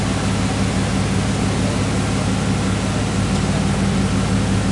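Steady rush of floodwater pouring over a flooded low-water river crossing, with a low steady hum underneath.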